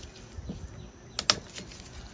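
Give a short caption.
Screwdriver working out the small air-box screws on an Echo SRM-210 string trimmer: a series of light, irregular clicks and taps of metal and plastic.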